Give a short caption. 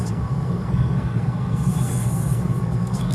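Black felt-tip marker drawing straight lines on paper.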